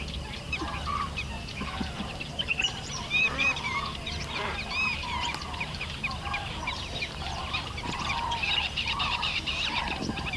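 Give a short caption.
Birds chirping and calling, many short high calls overlapping all the way through, with shorter, lower calls scattered among them.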